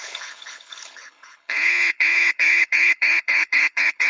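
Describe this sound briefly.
Duck quacking.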